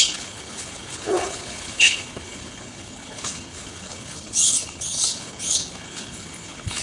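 Long-tailed macaques calling: short, separate high-pitched squeaks, a brief lower call about one and a half seconds in, and a quick run of three high squeaks about halfway through.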